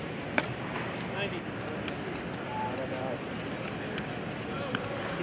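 Sharp knocks from infield baseball practice, the loudest about half a second in and a few fainter ones later, over a steady background hum with distant voices.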